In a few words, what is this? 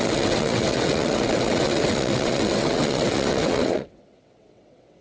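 balloon burner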